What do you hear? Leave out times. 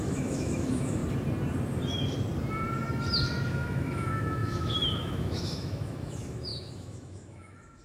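Birds calling over a steady outdoor background rumble.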